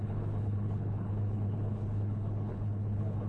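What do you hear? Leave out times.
Diesel engine of a Nissan Diesel PKG-RA274KAN city bus running with a steady low drone that holds the same pitch, with a couple of faint brief ticks.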